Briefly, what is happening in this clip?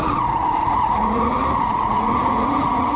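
BMW E36 Compact's swapped-in 2.8-litre straight-six revving up and down again and again in a drift, over a steady, high tyre squeal.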